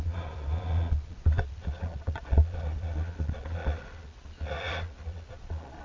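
Muffled underwater sound picked up through a GoPro's waterproof housing: a steady low rumble of water movement with scattered knocks and clicks. Short pitched tones come through about half a second in and again around five seconds.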